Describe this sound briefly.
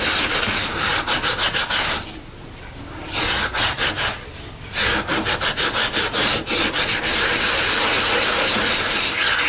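Hand lapping of an aluminium plate: a small scrap-aluminium block faced with 220-grit wet/dry sandpaper rubbed back and forth over the metal in quick, short strokes, with a few brief pauses.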